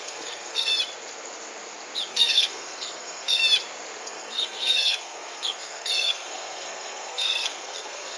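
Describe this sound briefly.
A bird calling outdoors.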